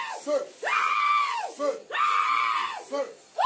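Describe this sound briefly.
A woman screaming in about eight long, high-pitched cries, each arching up and falling in pitch.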